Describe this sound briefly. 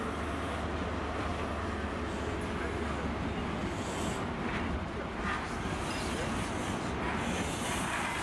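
First Great Western HST (InterCity 125) moving along the platform: steady diesel engine drone with the wheel and rail noise of its Mark 3 coaches.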